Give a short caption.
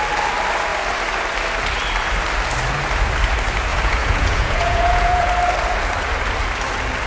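Audience applauding in a large concert hall, breaking out suddenly as an orchestral piece ends and continuing steadily.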